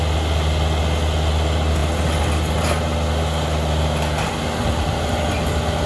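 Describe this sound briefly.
Diesel engine of a Hyundai 55W-9A wheeled mini excavator running steadily while it digs a trench, with a few short clanks.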